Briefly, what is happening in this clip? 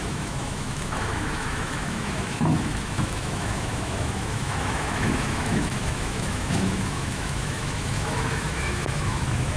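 Urad and moong dal batter fritters deep-frying in hot oil: a steady crackling sizzle, with a few sharp clicks over it.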